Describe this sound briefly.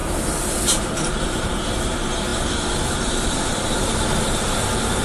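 Steady road, tyre and engine noise of a moving bus.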